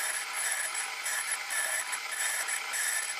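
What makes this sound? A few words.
lathe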